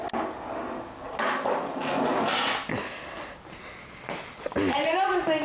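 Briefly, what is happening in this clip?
Skateboard on concrete: wheels rolling, with several sharp clacks as the board knocks against the ground.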